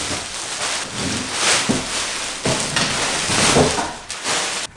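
Thin clear plastic wrapping rustling and crinkling as it is pulled off a folded bedchair, with a couple of knocks mixed in. It stops suddenly near the end.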